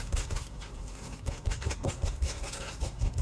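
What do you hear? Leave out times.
Small paintbrush dabbing and wiping on paper towel, making light, irregular taps and scratches, over a faint steady low hum.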